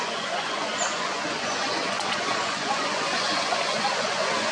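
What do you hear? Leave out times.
Steady outdoor background hiss.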